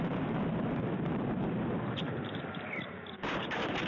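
A vehicle's running and road rumble picked up by a dashcam microphone. About three and a half seconds in, a sudden loud crash noise breaks in, with a run of knocks and rattles as the camera is shaken about in the collision.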